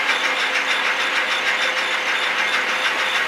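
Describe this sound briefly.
Steady mechanical hum and hiss.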